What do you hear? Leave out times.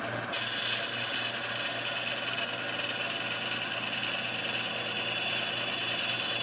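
Ryobi 9-inch benchtop band saw running, its blade cutting through plywood.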